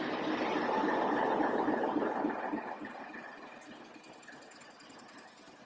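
British Rail Class 31 diesel locomotive with an English Electric V12 engine, running as it passes close by. It is loudest over the first few seconds, then fades as the locomotive pulls away.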